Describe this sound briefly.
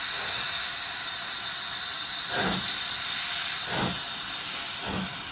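Steam locomotive No. 70013 'Oliver Cromwell', a two-cylinder BR Standard 'Britannia' Pacific, pulling away with a train. A steady steam hiss comes first.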